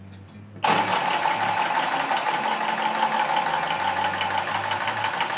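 Cordless copper tubing cutter starting up about a second in and running with a steady whine as it spins around a copper pipe, cutting it.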